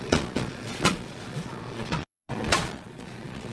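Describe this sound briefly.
Wire shelves of a Dixie Narco glass-front vending machine rattling and knocking against the cabinet as they are worked loose and pulled out, in scattered sharp clanks.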